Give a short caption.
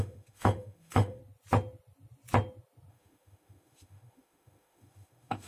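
Chinese cleaver chopping bell pepper and mushrooms on an end-grain wooden board: sharp knocks in irregular bursts.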